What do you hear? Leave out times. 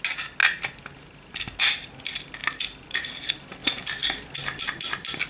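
Metal clicks and clinks of a Soviet ship's clock movement being handled and turned over.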